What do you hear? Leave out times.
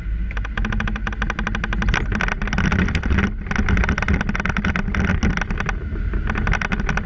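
Car driving on wet city streets, heard from inside the cabin.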